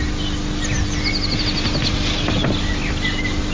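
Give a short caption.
Outdoor ambience of small birds chirping.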